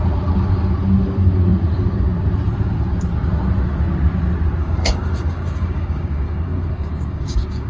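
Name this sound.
traffic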